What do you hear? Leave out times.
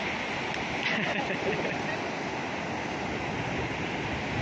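Ocean surf breaking and washing on a beach, a steady rushing noise. A couple of faint clicks.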